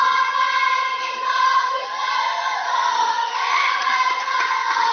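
Children's kapa haka group singing a Māori waiata together in unison, many young voices at once, loud and continuous.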